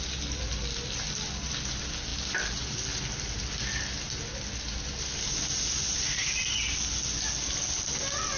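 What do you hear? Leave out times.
Rava-coated kallur fish pieces shallow-frying in oil in a non-stick pan.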